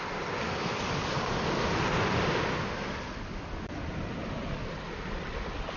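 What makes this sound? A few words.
waves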